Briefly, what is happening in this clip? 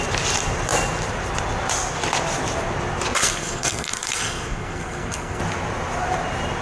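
A parcel being unwrapped by hand: scattered sharp crinkles and snaps as white wrapping is pulled off a cardboard box and the box is handled.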